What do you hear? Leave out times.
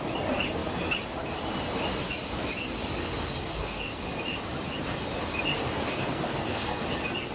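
A freight train of autorack cars rolling past with the steady noise of steel wheels on the rail.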